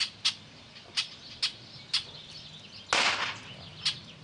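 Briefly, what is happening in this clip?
Retriever dog running and splashing through shallow marsh water during a duck retrieve.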